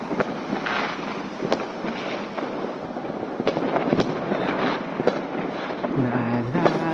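Many New Year's fireworks and firecrackers going off on all sides: a constant crackling haze of distant pops, with sharper single bangs about every second.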